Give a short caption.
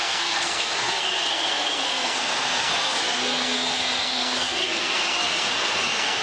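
Loud, steady arena crowd noise during a college basketball game, with basketballs bouncing on the hardwood and short high sneaker squeaks from players running the floor.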